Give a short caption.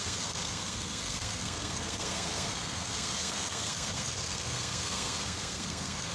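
Heavy tropical rain pelting a car's roof and windshield, heard from inside the cabin as a steady, dense rush.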